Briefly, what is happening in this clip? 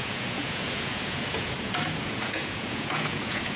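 A steady, rain-like hiss.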